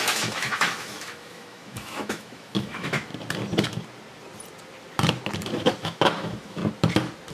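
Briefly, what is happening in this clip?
Trading cards in rigid clear plastic holders being handled and restacked on a table.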